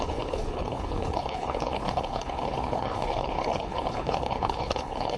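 Small motorbike's engine running at a steady speed while riding, with rumble and noise from a rough, broken road surface.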